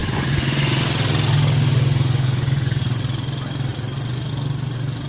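A motor vehicle's engine idling steadily: a low, even hum, a little louder around two seconds in.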